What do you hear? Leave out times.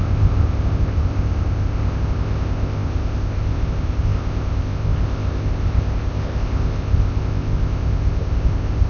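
Steady low rumble with a fainter hiss above it, unbroken throughout; no gull calls or other distinct sounds stand out.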